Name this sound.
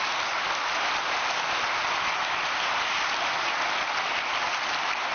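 audience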